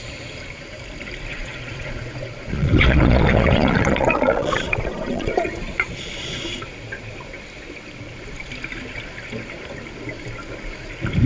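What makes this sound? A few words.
scuba bubbles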